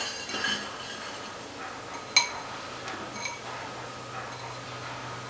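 A glass bowl clinking lightly against a slow cooker's crock as brown sugar is tipped and scraped out of it by hand, with one sharp clink a little under two and a half seconds in and a few softer ones after.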